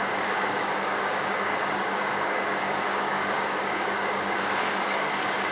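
Steady hiss with a faint low hum: an aquarium air pump running and driving air through a sponge filter.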